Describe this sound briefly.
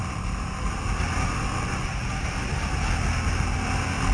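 A 50cc scooter engine running at riding speed, its pitch rising and falling with the throttle, under heavy wind rumble on the microphone.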